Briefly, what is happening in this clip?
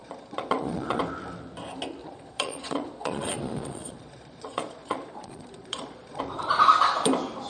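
Steel spoon stirring moringa leaves and grated coconut in a metal pot: repeated irregular clinks and scrapes of the spoon against the pot.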